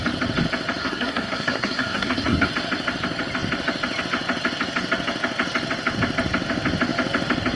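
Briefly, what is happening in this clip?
Single-cylinder diesel engine of a two-wheel walking tractor running at idle with a fast, even beat.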